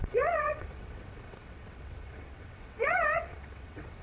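A cat meowing twice, about three seconds apart. Each call is short, rising and then wavering. A sharp click comes just before the first meow, over a steady low hum.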